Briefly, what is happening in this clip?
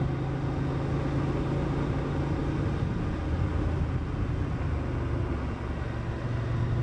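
BMW F 850 GS parallel-twin engine running under way, its note shifting in pitch a few times as the throttle changes.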